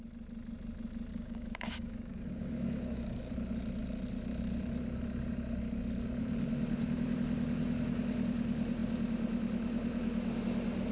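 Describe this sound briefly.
Nissan Patrol 4x4's engine running steadily under load while driving through floodwater on a muddy track.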